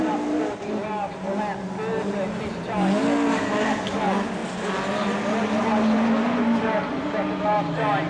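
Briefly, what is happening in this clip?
Rallycross cars' engines running hard as they race. Their loud engine notes rise and fall repeatedly as they accelerate and ease off through the corners.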